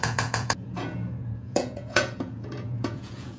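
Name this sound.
spoon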